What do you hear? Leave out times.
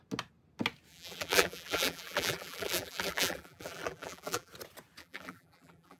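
Paper banknotes rustling and snapping in bursts as a stack of bills is counted through by hand and laid into piles.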